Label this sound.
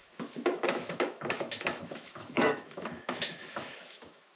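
cable handling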